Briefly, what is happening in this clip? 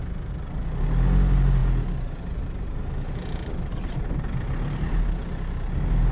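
4x4 vehicle engine running under load, its pitch rising and falling repeatedly as it revs up and eases off while driving.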